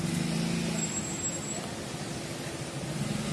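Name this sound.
road traffic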